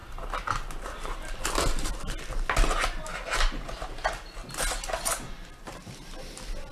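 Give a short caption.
Foil-wrapped trading card packs and cards being handled.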